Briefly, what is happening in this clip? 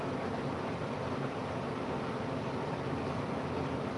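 Steady machine hum with an even rushing noise, unchanging throughout.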